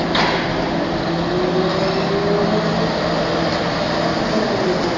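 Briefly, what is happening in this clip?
Diesel engines of a long-reach excavator and tipper truck running steadily.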